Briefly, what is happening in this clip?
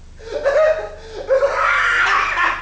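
A man laughing heartily in four long bouts, each a run of pitched 'ha' sounds, with short pauses between them.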